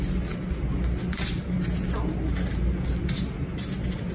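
Paper numeral cards being picked up and stacked together by hand: a few faint light taps and rustles, the clearest about one and a half seconds in, over a low steady room hum.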